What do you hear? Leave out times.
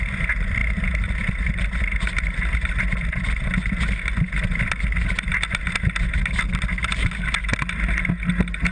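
Continuous rumbling wind buffeting on a bike-mounted camera's microphone, with a constant clatter of small knocks and rattles as the mountain bike jolts down a rough, rocky single-track trail.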